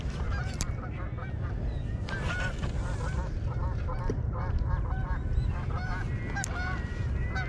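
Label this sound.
goose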